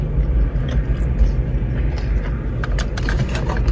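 Close-up chewing of a chicken wing, with irregular wet clicks and smacks from the mouth and fingers, over a low steady hum.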